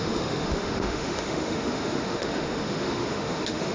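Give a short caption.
Steady rush of a rocky mountain stream flowing over stones.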